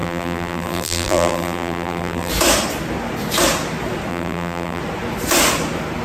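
Sweet potato vine stems being snapped by hand: four sharp cracks at irregular intervals, the first with a softer one just before it.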